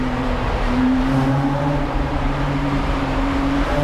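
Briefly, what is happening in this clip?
BMW Z4 35is (E89) twin-turbo straight-six engine driving under load. Its note rises and falls with throttle and gear changes.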